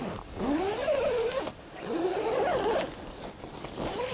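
Tent door zipper being pulled in two long strokes, each rasping with a pitch that rises and wavers as the pull speeds up and slows, then one short pull near the end.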